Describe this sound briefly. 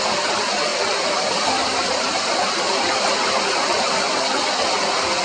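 Steady rush of flowing river water, with a faint steady hum underneath.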